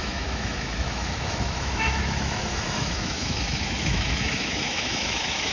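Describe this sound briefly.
City street traffic: a steady low rumble of passing engines.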